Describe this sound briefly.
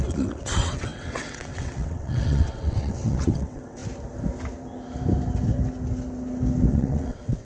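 Irregular low rumbling of wind and handling noise on a handheld phone's microphone.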